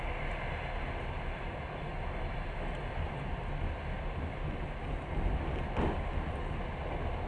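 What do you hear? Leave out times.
Passenger train heard from inside the carriage, running steadily on the rails with a constant rumble.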